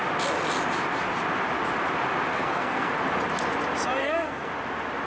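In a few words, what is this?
airplane cabin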